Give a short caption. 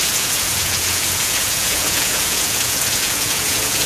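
Steady rain falling.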